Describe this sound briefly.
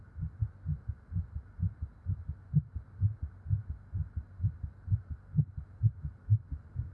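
Fast human heartbeat heard up close at the chest.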